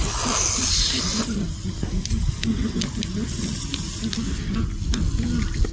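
Pressurised water hissing as it sprays from a slit in a garden hose past the edge of a worm-drive hose clamp. It comes in two spells and cuts off about four and a half seconds in as the clamp is tightened. Between and after the spells there are light clicks of a nut driver turning the clamp's screw.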